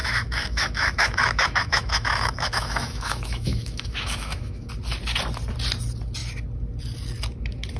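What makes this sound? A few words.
scissors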